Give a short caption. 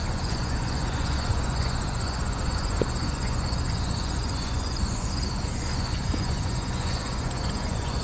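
Crickets chirping steadily, a faint, high, evenly pulsing trill over a soft low rumble.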